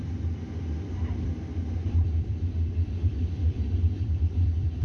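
Tram running along the street, heard from inside the car: a steady low rumble of wheels and motors that grows a little louder about two seconds in.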